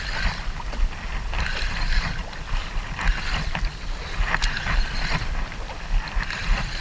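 Water sloshing against the hull and outrigger float of a small outrigger fishing boat, with wind rumbling on the microphone. Several patches of splashing hiss and a few faint clicks come through.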